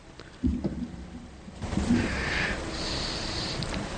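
Close-miked breathing and low knocks at a live radio microphone: a few low bumps about half a second in, then a long breathy hiss from about two seconds in.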